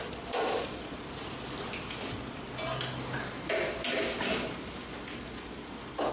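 Communion ware being handled on the altar table: short clinks and knocks of trays and cups being set down, a sharp one about half a second in, three in quick succession around three and a half seconds in, and one more near the end.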